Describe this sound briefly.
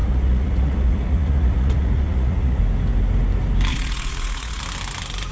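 Diesel truck engine idling steadily, with a few sharp metallic clicks scattered through.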